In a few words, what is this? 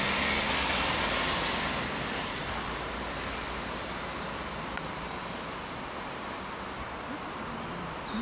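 road traffic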